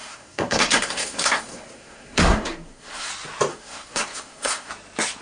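A few knocks and rustles, then a single heavy thump about two and a half seconds in, the loudest sound. After it come light steps on a brick-paved floor, about two a second.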